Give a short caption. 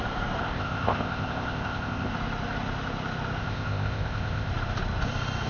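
Vehicle engine running with a steady, even low drone.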